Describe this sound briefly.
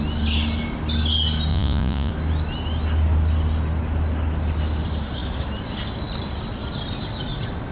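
Small garden birds chirping and calling in a steady scatter of short, high notes, heard through a wildlife camera's thin-sounding microphone.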